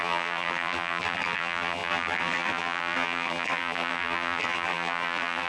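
Agouti gnawing fruit: small irregular crunching clicks, several a second, over a steady hiss of forest background.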